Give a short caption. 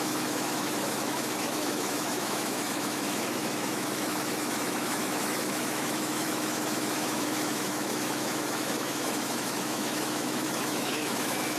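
Small motorboat's engine running steadily under a hiss of wind and water.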